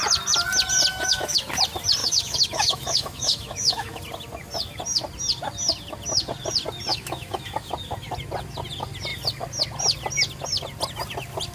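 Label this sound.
duckling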